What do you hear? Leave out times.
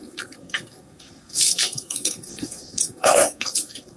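Typing at a laptop: scattered key clicks among short bursts of rustling hiss.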